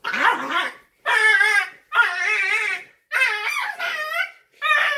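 Cane Corso puppy crying out in five drawn-out, wavering, high-pitched yelps while an adult dog pins him down to correct him. It is a protest cry, not pain: she is not hurting him.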